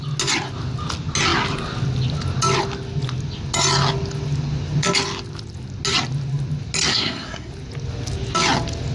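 Wooden spoon stirring a thick soya bean and tomato stew in a large aluminium pot, scraping and squelching through the beans in strokes about once a second.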